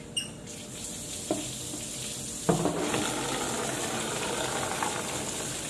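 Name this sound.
water tap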